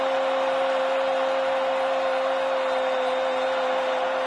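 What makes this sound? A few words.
commentator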